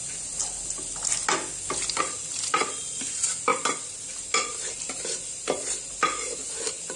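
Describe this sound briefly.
Wooden spatula scraping and knocking in a nonstick pan as soft cooked chana dal is tipped in from an aluminium pressure-cooker vessel and stirred.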